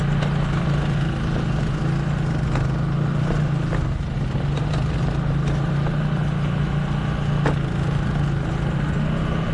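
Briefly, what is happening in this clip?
ATV (quad bike) engine running steadily under way.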